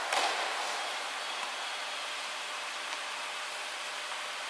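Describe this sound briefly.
Tennis ball struck by a racket and bouncing on an indoor hard court.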